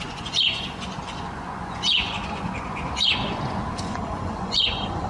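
A bird chirping: a short, high, loud call repeated about every second or so, five times, over a low steady background hum.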